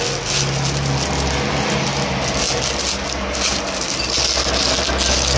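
Clear plastic wrapper crinkling as a small toy is worked out of its bag by hand, over a steady low rumble like a motor running, which dips briefly about three and a half seconds in.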